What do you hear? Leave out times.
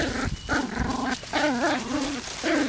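Six-week-old Welsh Terrier puppies play-fighting, giving a run of short, wavering yaps and growls.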